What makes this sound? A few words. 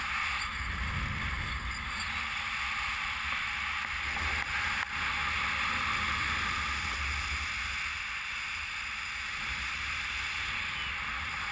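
wind noise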